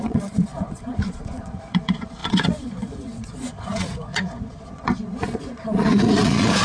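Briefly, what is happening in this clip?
Small plastic toy figures and pieces being handled and set down, making a string of sharp clicks and knocks, with faint voice sounds among them.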